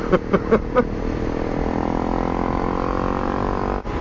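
Honda CRF250 Rally's single-cylinder engine pulling under throttle, its pitch climbing steadily for about two seconds and then levelling off near the end.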